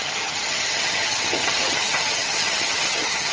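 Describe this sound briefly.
Bacon strips sizzling in a cast iron skillet as they start to fry: a steady hiss with a few faint pops.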